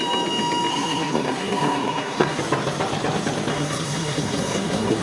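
A steam whistle holding one steady high note that stops about two seconds in, over the hissing and clattering of running steam engines. The clatter carries on after the whistle ends.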